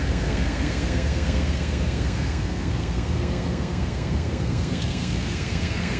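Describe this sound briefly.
Road traffic of cars and motorcycles passing on a rain-wet road, a steady rumble with tyre hiss.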